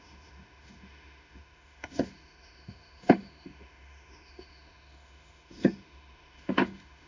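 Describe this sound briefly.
Kitchen knife chopping asparagus on a wooden chopping board: irregular sharp knocks, single and in quick clusters, with short pauses between.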